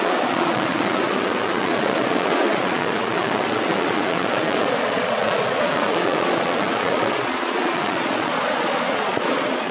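Whitewater rapids on the lower Salmon River, a steady, even rush of churning water. It drops away abruptly near the end.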